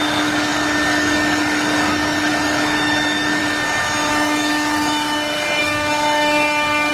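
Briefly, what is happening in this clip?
Six-spindle CNC wood router running, its spindles whining over a dense hiss of cutting and machine noise.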